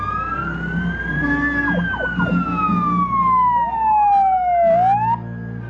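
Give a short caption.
Emergency vehicle sirens wail, the pitch rising quickly and falling slowly in long repeated sweeps, with more than one siren overlapping.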